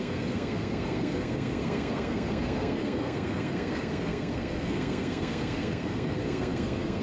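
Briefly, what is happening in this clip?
A long freight train of hopper wagons rolling past at speed, its steel wheels running steadily over the rails.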